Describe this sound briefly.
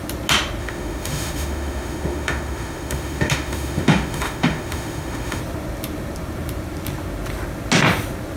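Plastic screen bezel of an HP Envy laptop being pressed onto the display lid, its clips snapping into place in about six sharp clicks.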